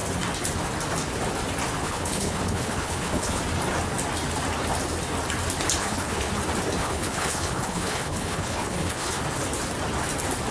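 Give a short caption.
Steady rain: a constant hiss dotted with the sharp ticks of many individual drops hitting a surface, holding an even level throughout.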